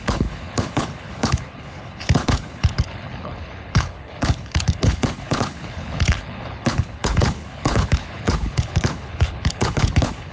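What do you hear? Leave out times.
Fireworks finale.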